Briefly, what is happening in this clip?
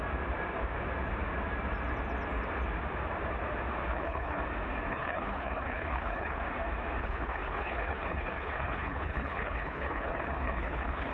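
F-35B's Pratt & Whitney F135 jet engine and Rolls-Royce LiftFan running steadily on a ground run, lift fan door open: a constant rushing jet noise with a high whine held throughout.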